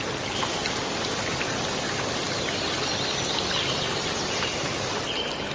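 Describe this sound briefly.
Steady hissing outdoor background noise.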